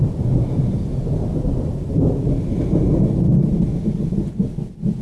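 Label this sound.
thunder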